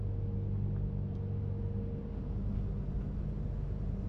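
Steady low machine hum of several held tones, with a fainter higher tone that fades out about two-thirds of the way through.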